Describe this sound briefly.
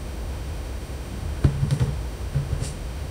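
A few faint, irregular metallic clicks and ticks as tiny Kaba lock key pins are handled with tweezers and set into a pin tray.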